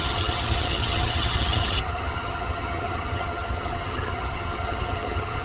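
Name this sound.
hum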